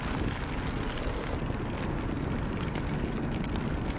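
Motorcycle riding noise at about 60 km/h in heavy rain: a steady, loud wind rush and rumble on the microphone, mixed with the engine and the hiss of tyres on a wet road.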